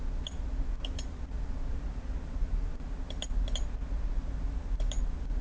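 Computer mouse button clicks: about a dozen short, sharp clicks, mostly in quick pairs, over a low steady hum.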